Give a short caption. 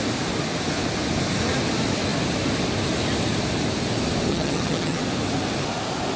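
Steady rush of surf breaking on a sandy beach, mixed with wind noise.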